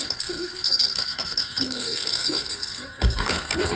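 A plush baby rattle shaken by hand, its insides giving a light, fast, high rattle. About three seconds in there is one louder knock as the toy is set down on plastic packaging.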